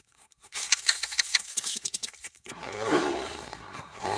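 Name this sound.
animals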